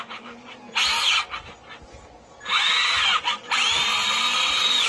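Traxxas Rustler's brushed electric motor and drivetrain whining in four throttle bursts, each rising in pitch and falling away, the last held for about a second. It comes with the grinding the owner hears whenever the truck is driven, a fault still present after a wood chip was removed from the driveshaft.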